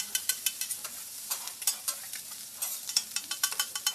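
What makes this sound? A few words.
griddle frying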